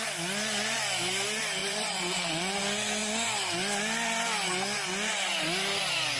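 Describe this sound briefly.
Stihl MS 361 two-stroke chainsaw cutting wood under load.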